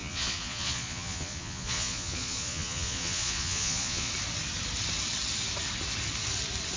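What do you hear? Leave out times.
Beef steaks frying in a frying pan over a wood fire.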